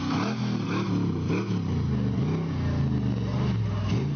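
Engine of a tube-chassis off-road rock buggy revving up and down over and over as it climbs a rock obstacle.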